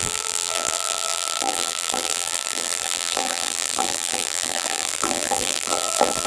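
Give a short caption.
Curry leaves and mustard seeds frying in hot oil in an aluminium pot.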